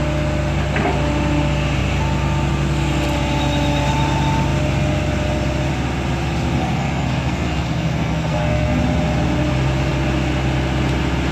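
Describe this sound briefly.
Small Kobelco hydraulic excavator's diesel engine running steadily as it digs.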